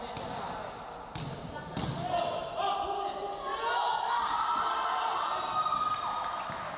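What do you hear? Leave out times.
A basketball bouncing on a concrete court, with repeated knocks throughout, under nearly constant calling and shouting from players and onlookers.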